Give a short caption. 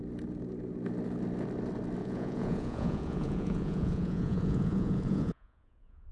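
Countertop blender motor running at speed, liquefying jalapeños and honey in water.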